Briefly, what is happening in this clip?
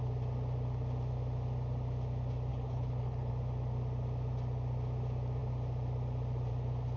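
Fitchburg wood chipper driven by a Wisconsin VG4D air-cooled V4 engine, running steadily.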